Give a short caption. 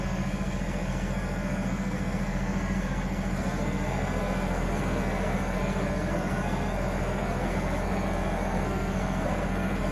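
John Deere 3038E compact tractor's three-cylinder diesel engine running steadily while it powers the backhoe digging a trench.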